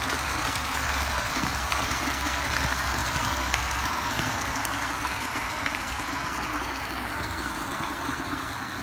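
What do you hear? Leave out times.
Water trickling steadily into a garden goldfish pond.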